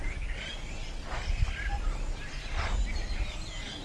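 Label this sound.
birds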